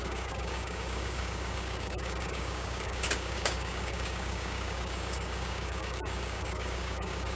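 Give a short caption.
Kubota L4701 tractor's four-cylinder diesel engine idling steadily with a low, even hum.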